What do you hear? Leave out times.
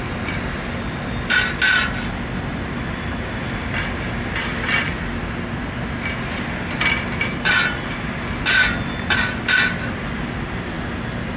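A cat eating from a shallow metal dish, which gives about a dozen short clinks with a brief ring in irregular clusters. Under them runs a steady background hum.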